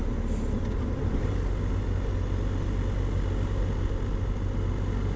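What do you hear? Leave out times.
Motorcycle engine running steadily under way.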